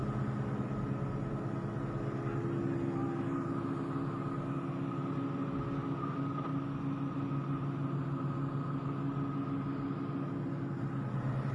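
Caterpillar 777D haul truck's V8 diesel engine running at a steady speed, heard from inside the cab.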